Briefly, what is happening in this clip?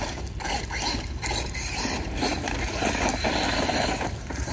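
Redcat Volcano EPX RC truck with a Hobbystar 3650 3500KV brushless motor on 3S driving hard over gravel: the motor and drivetrain run as the tires scrape and throw stones, the sound rising and falling as it accelerates and slows.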